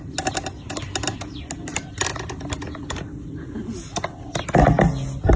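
Quick, irregular little clicks and smacks, the mouth noises of an old man chewing with no teeth. A couple of louder short noises come near the end.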